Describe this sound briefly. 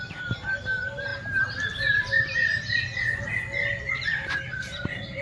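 Small birds chirping in the background.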